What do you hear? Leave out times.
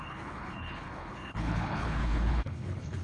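Street traffic noise with a vehicle's reversing alarm sounding three short high beeps.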